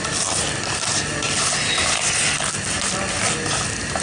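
A hand squeezing and stirring a thick, wet spice paste in a stainless steel bowl. The paste makes irregular soft squelches, and there are light clicks against the bowl.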